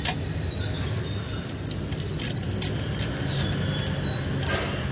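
Small socket ratchet clicking in short, scattered runs as it snugs the bolts of a new water pump on a Kia Bongo JT engine, under a low steady hum and faint high chirping tones.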